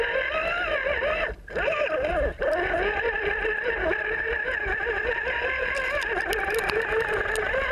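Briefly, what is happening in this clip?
Electric motor and gear whine of an RC rock crawler, rising and falling in pitch as it climbs over rocks.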